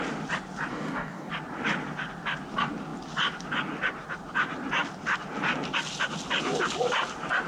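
Pointer dog panting fast, about three breaths a second, faint at first and growing louder near the end.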